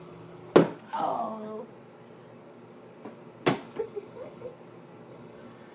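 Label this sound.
thrown object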